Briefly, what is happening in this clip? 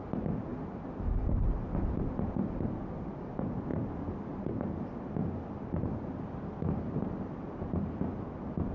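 Aerial firework shells bursting, heard from about 2.5 km away.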